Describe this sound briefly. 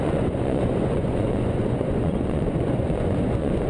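Wind rushing over a camera mounted on a hang glider's wing in flight, buffeting its microphone: a loud, steady low rumble.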